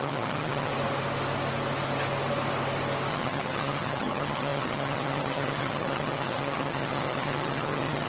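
Steady hum of commercial kitchen ventilation fans. A short splash of liquid is poured into a stainless steel bowl of chopped green onions just before three and a half seconds in, with a single sharp knock right after.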